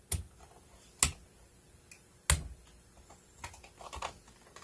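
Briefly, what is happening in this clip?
Small metal pick clicking and scraping against the plastic slide-switch tab on the side of an Aiwa HS-RX650 personal cassette player as the tab is worked loose. There are four sharp clicks with faint ticking between them.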